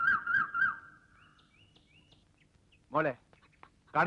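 A rooster crowing: one long, wavering call that ends about a second in, followed by faint bird chirps.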